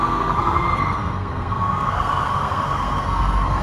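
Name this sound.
reversing beeper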